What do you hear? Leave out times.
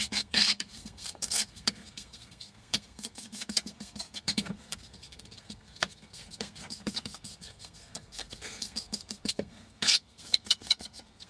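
A hand trowel scraping and packing dry-pack deck mud (a sand and cement mortar) around a shower drain flange, in many irregular rasping strokes with short pauses. This is the sound of shaping the mortar bed of a shower floor.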